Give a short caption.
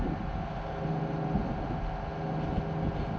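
Wheel loader's diesel engine running at a steady speed while the machine travels on the road, a constant low drone with a steady hum above it.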